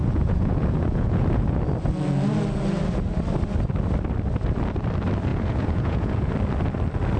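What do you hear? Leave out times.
DJI Phantom quadcopter's electric motors and propellers whining.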